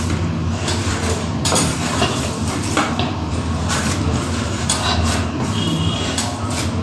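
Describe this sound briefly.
Hands kneading a stiff dough of crushed Oreo biscuits and milk in a stainless steel plate: soft rubbing and scraping against the metal, broken by scattered light clicks and knocks on the plate.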